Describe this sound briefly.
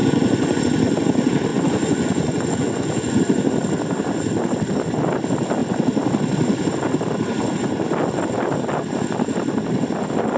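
Boeing CH-47 Chinook tandem-rotor helicopter hovering.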